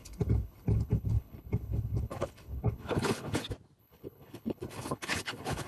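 Pen and paper sounds at a study desk: a run of short, irregular scratching and rustling strokes of a pen writing on a textbook page, with a brief pause about two-thirds of the way through.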